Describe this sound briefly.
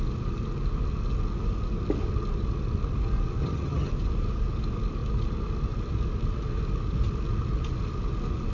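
Wind rumbling over the microphone of a camera riding on a moving bicycle, mixed with steady rolling noise and a faint steady hum.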